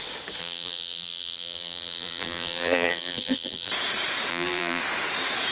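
Insects droning in a high hiss that swells and fades in waves every couple of seconds. About halfway through there is a brief rustle with a few knocks, the loudest moment.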